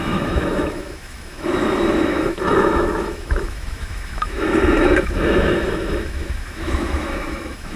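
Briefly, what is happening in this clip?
A swimmer's slow, heavy breathing heard underwater.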